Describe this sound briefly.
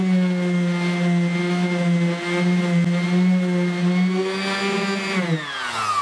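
Corded electric random orbital sander running steadily as it sands body filler on a steel door panel.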